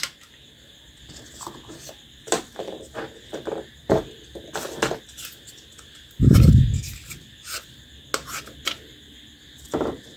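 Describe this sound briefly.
Plastic clicks and light rattling from handling an X-Treme Shot toy revolver and pushing foam darts into its cylinder.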